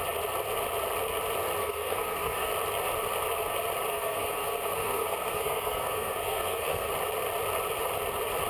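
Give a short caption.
Steady wind and tyre noise on the microphone of a camera riding along on a road bike at speed, a constant muffled rush that does not change.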